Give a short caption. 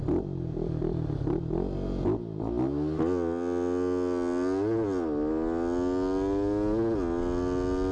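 Honda Winner 150 motorcycle with its single-cylinder engine bored out to 62 mm on a stock cam, running under way with a dense, pulsing rumble.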